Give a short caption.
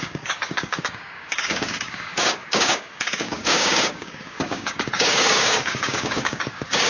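Machine-gun fire in repeated bursts of rapid shots with short pauses between them.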